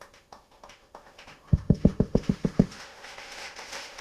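A quick, even run of about nine low thumps, some eight a second, lasting about a second in the middle, over a quiet hall background.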